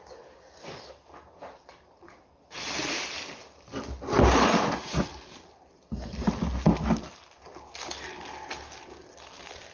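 Plastic wrapping crinkling and rustling as a plastic-wrapped rice cake is handled, in several spells of crackling, loudest about four seconds in.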